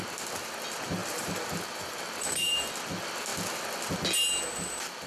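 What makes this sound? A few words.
forge fire, anvil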